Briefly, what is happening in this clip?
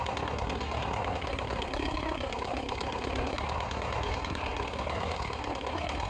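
1927 Model T Ford homemade tractor's four-cylinder flathead engine running steadily while the tractor pulls a plow through garden soil.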